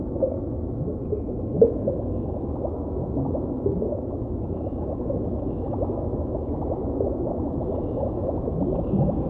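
Muffled, underwater-sounding bubbling and gurgling water: a dense, steady stream of small bubble pops.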